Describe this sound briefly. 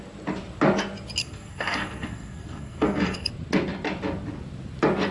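An adjustable wrench clinking against a metal fitting on a fuel cell's sump plate as the fitting is tightened in short strokes.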